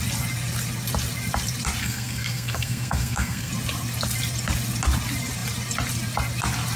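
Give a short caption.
Chopsticks stirring soft mashed kabocha squash in a stainless steel bowl, with irregular sharp clicks and knocks as they strike the bowl's side, over a low steady hum.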